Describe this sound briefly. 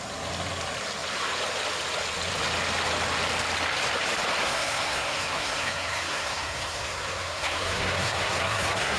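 A Mitsubishi SUV's engine running at low revs as its tyres push slowly through a deep puddle, water sloshing and splashing.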